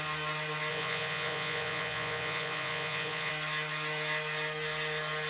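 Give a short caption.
Bosch GEX 18V-125 cordless random orbital sander running steadily, its spinning pad sanding a wooden board, giving a constant whine over the rasp of the abrasive.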